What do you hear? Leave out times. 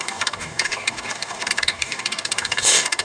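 Hand-pushed wood carving chisel paring a carved wooden panel: a rapid run of small clicks and crackles as the blade shaves the wood.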